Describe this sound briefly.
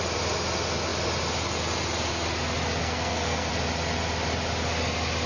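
Steady drone of a Cessna 172's engine and propeller heard inside the cockpit in cruise, a loud even noise over a strong low hum.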